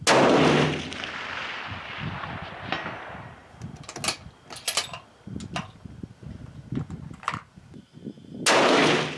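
Two shots from a Savage 10FP-LE bolt-action rifle in .308 Winchester, about eight seconds apart, each trailing a long echo. Between the shots come a few short sharp metallic clicks as the bolt is worked.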